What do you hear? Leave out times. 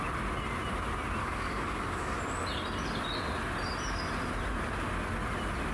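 Steady lineside background noise with short bird chirps now and then.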